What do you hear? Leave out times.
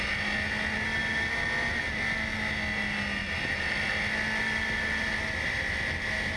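BMW S1000XR motorcycle's inline-four engine running under way.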